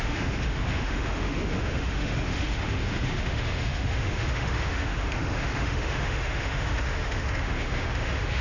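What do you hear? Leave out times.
Wind buffeting a GoPro's microphone as a gravel bike rides fast on a gravel road, with the tyres rolling and crunching over the gravel. The noise is loud and steady, heaviest in the deep rumble.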